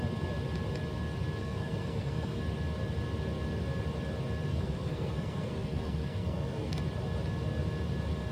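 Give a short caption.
Jet airliner's engines at takeoff power heard from inside the cabin.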